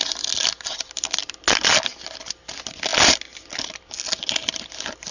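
Trading card pack wrapper being torn open and crinkled in the hands, with two louder tearing rips about two and three seconds in.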